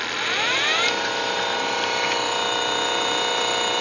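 A motor in an opened early-1980s Hitachi top-loading VCR spinning up: a whine rises in pitch for about a second, then holds at a steady pitch.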